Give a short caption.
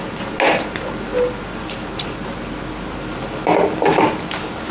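A metal ladle stirs chicken feet in a stainless steel pot of soy broth, clinking against the pot now and then.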